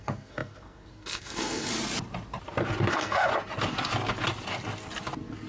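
A cardboard shipping box being opened by hand: a couple of light taps, a tearing rip lasting about a second as the box is torn open, then cardboard scraping and rustling with a few knocks as the boxed watch band is slid out, and a tap as it is set down near the end.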